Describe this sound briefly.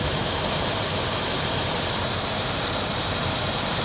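Engine fitted with a GEET fuel processor idling steadily, heard close up under the hood as an even, strong hiss, with a few faint bumps.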